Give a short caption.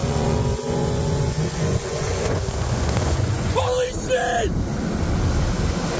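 Supercharged 6.2-litre Hemi V8 of a 2022 Dodge Challenger SRT Hellcat pulling hard in a race, heard from inside its cabin.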